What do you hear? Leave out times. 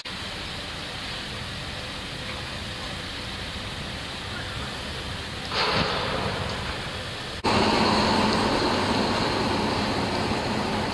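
Outdoor street ambience.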